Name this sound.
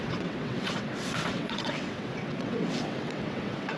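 wood stove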